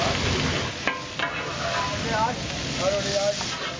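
Fish katakat frying on a large flat griddle: a steady sizzle, with metal spatulas clanking against the griddle about a second in, again shortly after, and near the end.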